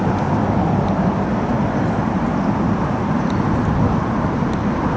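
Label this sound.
traffic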